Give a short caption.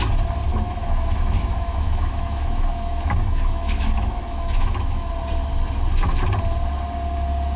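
Excavator's diesel engine and hydraulics running under load, heard from inside the cab: a deep steady rumble with a steady whine over it. Scattered sharp knocks and clanks come through as the bucket digs into the rubble of the old foundation.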